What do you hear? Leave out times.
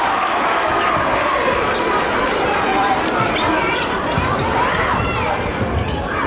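Basketball dribbled on a hardwood gym floor, with sneakers squeaking in short, bending chirps, over the steady chatter and calls of a crowd in a large hall.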